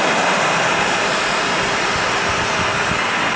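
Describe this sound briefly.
Small electric chainsaw starting suddenly and running steadily at full speed as it is pushed into a prop body under a surgical drape.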